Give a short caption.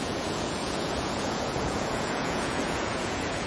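Baltic Sea waves making a steady, even rush with no single breaking wave standing out, over a low rumble of wind.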